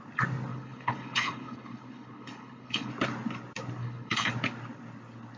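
Eating sounds of a steak soft taco being chewed and handled: about a dozen small, irregular clicks and smacks, with a quick cluster a little past the middle.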